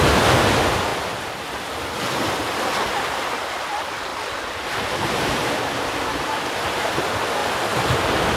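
Sea surf washing onto the shore, mixed with wind rumbling on the microphone; the surf swells loudest about half a second in, then settles into a steady wash.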